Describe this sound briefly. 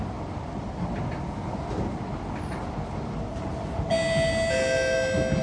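C151B MRT train heard from inside the car.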